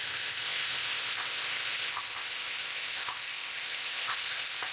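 Soy-marinated sliced duck sizzling on a hot griddle as metal tongs stir and turn it: a steady hiss with scattered small clicks and pops.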